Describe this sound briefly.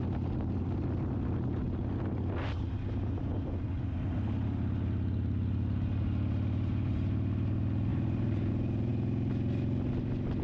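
Harley-Davidson V-twin motorcycle with a slip-on muffler cruising steadily at road speed.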